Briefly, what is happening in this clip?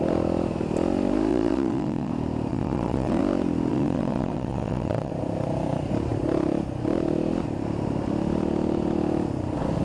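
Dirt bike engine, close to the helmet camera, revving up and down as the bike climbs and weaves along a rocky trail, with rattles and knocks from the rough ground.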